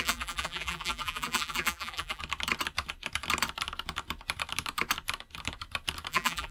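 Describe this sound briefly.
Fast, continuous typing on a MonstarGear NINJA87 BT tenkeyless mechanical keyboard with an aluminium plate and lubed Gateron Yellow switches.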